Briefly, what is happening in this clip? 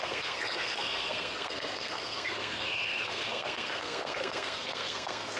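Lakeside forest ambience: birds chirping and calling over a steady background haze scattered with small clicks, typical of lapping water.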